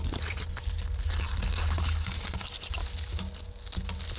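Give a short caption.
Plastic postal mailer bag being torn open and crinkled.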